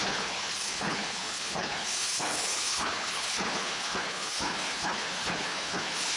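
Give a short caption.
Small steam tank locomotive, GWR 1340 Trojan, getting under way.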